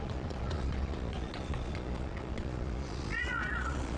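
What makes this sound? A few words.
cat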